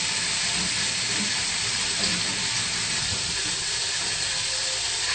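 Noodles sizzling in a hot skillet as their water cooks off, a steady hiss.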